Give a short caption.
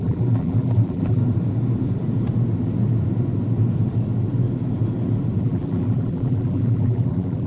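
Steady cabin noise of an Airbus A330-200 in descent, heard at a window seat over the wing: a constant low drone of engines and airflow.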